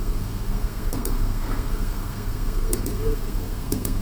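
Computer mouse button clicks: three quick pairs of clicks spread through a few seconds, over a faint steady low hum.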